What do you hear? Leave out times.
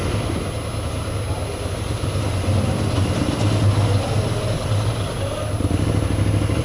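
Motorcycle engine running steadily at low revs as the bike rolls slowly.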